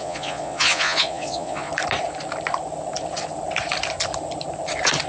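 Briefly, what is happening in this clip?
Fluffy slime being stirred and folded with a plastic spatula in a plastic tub: sticky, wet squelching with many small clicks and pops.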